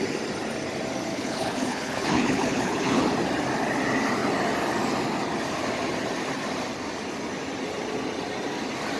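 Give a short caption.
Busy city street noise: a steady, loud rumble of heavy traffic, with buses and trucks running close by.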